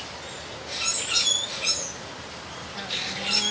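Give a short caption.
Birds chirping in clusters of short, high-pitched calls.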